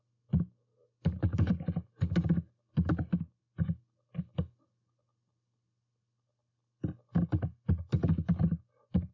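Typing on a computer keyboard: a quick run of keystrokes for about four seconds, a pause of about two seconds, then a second run of keystrokes. These are a Google account username and then its password being typed in.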